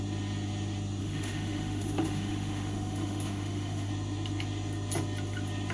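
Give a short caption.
Sewing machine running steadily, stitching a seam in a slippery dress fabric, with a few sharp clicks and knocks.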